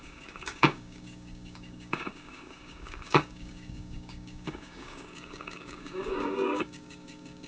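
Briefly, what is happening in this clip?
RCA Victor 45-EY record player humming steadily.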